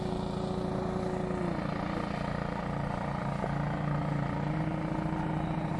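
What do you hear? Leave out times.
Large electric RC plane, a Seagull Decathlon 122" with a Scorpion outrunner motor turning a 28x13 propeller, droning in flight overhead, its pitch rising and falling a few times, over a steady low rumble.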